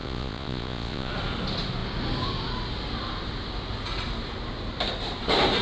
灣裡市場, Tainan City - market
market, Is preparing for rest